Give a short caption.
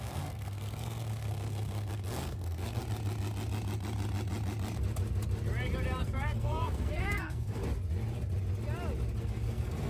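Hot-rodded V8 drag-car engines idling and being revved in short cut-together clips, with people talking over them.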